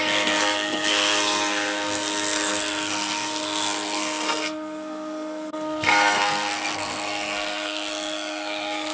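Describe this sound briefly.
An electric power tool's motor running steadily.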